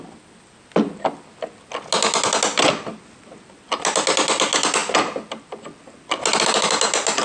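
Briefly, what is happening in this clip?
Spring of an early-1900s Japanese clockwork fly trap being wound by its key.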